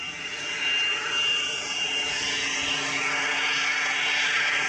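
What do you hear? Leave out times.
A Cessna Citation XLS's twin Pratt & Whitney PW545 turbofan engines whining steadily at taxi power: a high steady tone over a rushing hiss.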